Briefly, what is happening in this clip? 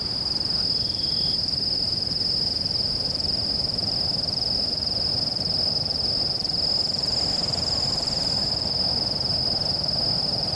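Insect chorus.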